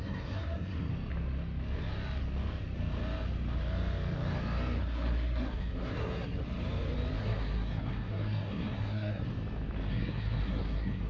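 Stock KTM 790 Adventure S's parallel-twin engine running under load, with the revs rising and falling as the bike is ridden along a dirt motocross track.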